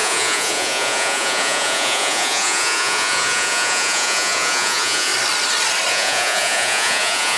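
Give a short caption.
Steady, loud rush of compressed air and render from the spray gun of a PFT Ritmo L plastering machine as it sprays a coat of Monorex render onto a wall.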